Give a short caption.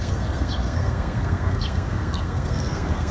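Small birds chirping in short, scattered high notes and brief whistles over a steady low background rumble.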